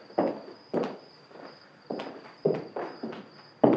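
Footsteps of two people walking across a hard floor, a sharp step about every half second.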